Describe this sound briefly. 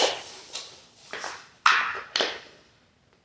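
Rustling and handling noise in several bursts.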